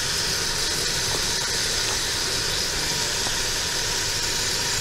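Pork belly chunks searing in hot bacon grease in an electric pressure cooker's pot: a steady, faint sizzle while the meat browns.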